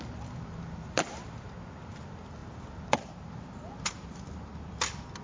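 Sharp single clicks of the Tomb Guards' metal-tapped shoes striking the stone plaza, five in all, the last three about a second apart, over a low steady background rumble.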